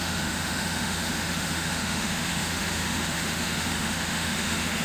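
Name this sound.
crane engine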